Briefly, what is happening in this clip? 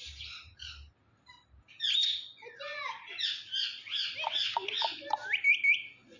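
Indian ringneck parakeet making rapid runs of high, harsh squawks and chattering calls.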